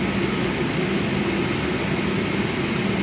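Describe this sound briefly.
Steady drone of an airliner cabin's air conditioning while the aircraft sits on the ground, an even rushing with a low, constant hum.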